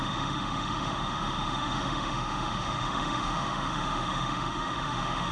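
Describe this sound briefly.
RANS S-7S light aircraft's engine and propeller running steadily at climb power just after takeoff, heard from inside the cockpit as a loud, even drone.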